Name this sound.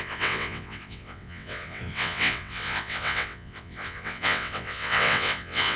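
plastic bag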